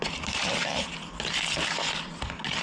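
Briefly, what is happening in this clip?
Wooden spatula stirring salted mackerel pieces in a plastic bowl: irregular wet scraping, with small knocks of the spatula and fish against the bowl.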